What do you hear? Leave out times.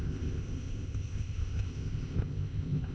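ATV engine running under way on a dirt trail, its note swelling and easing in short rises and falls with the throttle.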